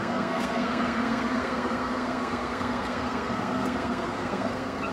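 A steady droning hum with hiss, even in level throughout, with a few faint high clicks.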